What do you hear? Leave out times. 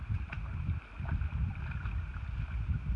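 A hooked softshell turtle splashing at the water surface beside a kayak.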